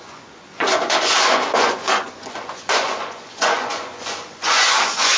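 Sheet metal scraping and rubbing against the steel bending brake as it is worked and slid out: a sharp click at the start, then several rasping scrapes, the longest and loudest near the end.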